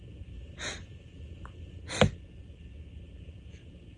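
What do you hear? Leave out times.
Allergy sneezing fit.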